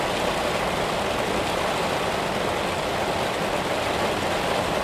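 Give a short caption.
Heavy rain falling steadily: an even, unbroken hiss of downpour.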